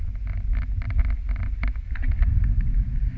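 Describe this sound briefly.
Dog sled running over packed snow.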